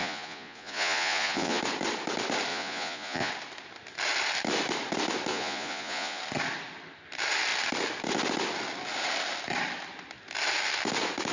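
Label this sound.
fireworks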